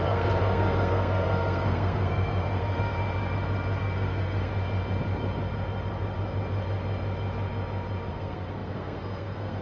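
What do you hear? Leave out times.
KiwiRail DFB-class diesel-electric locomotives and passenger coaches rolling past close by: a steady diesel engine hum with wheel and rail noise.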